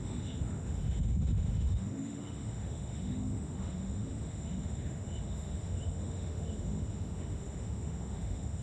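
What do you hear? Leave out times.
Evening outdoor ambience of insects trilling steadily, with a faint chirp repeating at an even pace.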